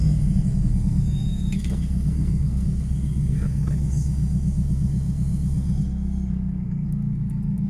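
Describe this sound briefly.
Chevrolet Kadett's straight-piped exhaust heard from inside the cabin.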